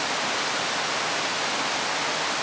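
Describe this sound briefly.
Steady, even rushing hiss with no pauses or separate sounds, of the kind made by running water or rain.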